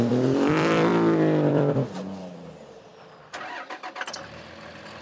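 Built 2012 Ram 2500's Cummins turbo-diesel revving hard as the truck pulls away rolling coal, its note rising with a climbing high whistle above it, then dropping off sharply about two seconds in. A few sharp clicks follow about a second and a half later, then a quieter steady engine hum.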